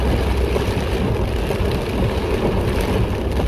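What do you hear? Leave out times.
Heavy rain falling on a moving car's windshield and roof, mixed with the car's road and engine noise and a deep steady rumble, as heard inside the cabin.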